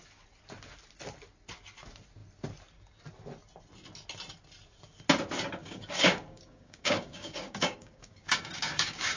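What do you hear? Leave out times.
Repeated metallic clanks and scrapes as the cast-iron lid rings of a wood cook stove are handled and set in place over a freshly lit fire. The strikes come irregularly.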